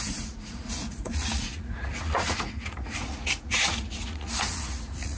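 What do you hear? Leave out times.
Paper pages of a traveler's notebook insert being turned and pressed flat by hand: a series of short paper rustles and swishes.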